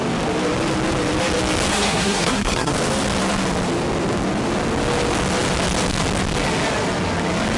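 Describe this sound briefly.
Winged dirt-track sprint cars racing, their V8 engines running loud at high revs, with the pitch repeatedly rising and falling as they accelerate down the straights and ease off into the turns.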